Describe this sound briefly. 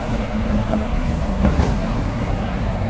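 Steady low rumbling background noise with a few faint short clicks scattered through it.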